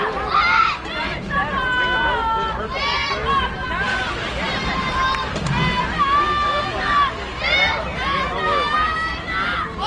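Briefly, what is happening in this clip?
Many overlapping voices, several of them high-pitched, calling out and chattering: general crowd and team chatter around a softball field between plays.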